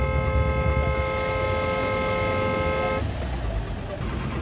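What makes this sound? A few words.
car horn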